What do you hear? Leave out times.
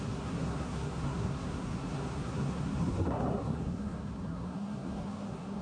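Boat outboard motor running steadily at speed, with heavy wind buffeting on the microphone.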